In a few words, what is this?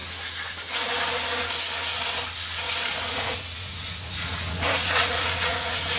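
air blow gun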